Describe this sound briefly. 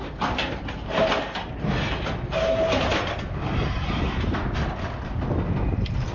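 Vehicle on the move: a steady low rumble with frequent irregular clanks and rattles from the loose scrap metal load.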